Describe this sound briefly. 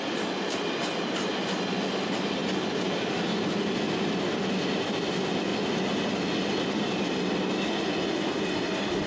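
Freight wagons rolling past at speed: a steady rush and rumble of steel wheels on rail, with a clickety-clack of wheels over rail joints.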